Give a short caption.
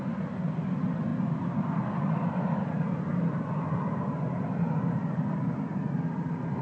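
Steady, distant jet engine noise from a T-45 Goshawk jet trainer climbing away just after takeoff, with a slight waver and no clear changes.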